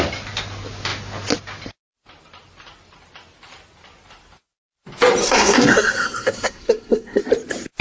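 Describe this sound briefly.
Cats meowing across a run of short clips. A black-and-white cat yowls with its mouth wide open over the steady road noise of a moving car.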